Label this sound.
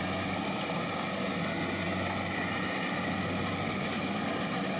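combine harvester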